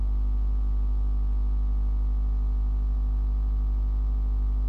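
Steady low electrical mains hum with a stack of evenly spaced overtones and a faint hiss, unchanging in level: the hum of the sound system's feed.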